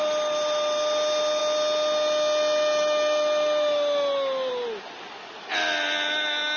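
Brazilian football commentator's long drawn-out "Gooool!" goal call, held on one steady note for about five seconds and dropping off at the end, then a second held call starting about five and a half seconds in, over stadium crowd noise.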